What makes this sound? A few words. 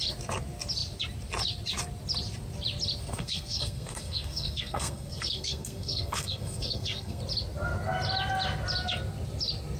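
birds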